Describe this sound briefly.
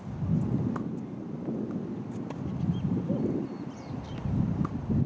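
Wind buffeting the microphone in an uneven low rumble.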